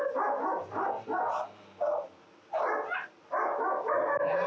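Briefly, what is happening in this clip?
Several dogs barking loudly, almost without pause.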